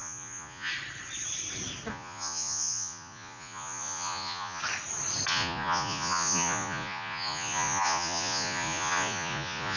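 Outdoor ambience dominated by a steady, high insect drone that wavers slightly in pitch. Two sharp clicks come about five and a half and seven and a half seconds in.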